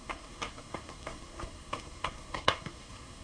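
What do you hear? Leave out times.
Small screwdriver driving the bottom-cover screws into an Intel NUC mini PC's case: a run of small, irregular clicks and ticks, with a few sharper clicks now and then.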